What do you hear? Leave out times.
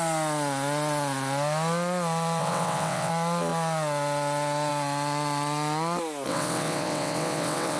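Two-stroke chainsaw revving up and held at full throttle as it cuts through a felled sengon log.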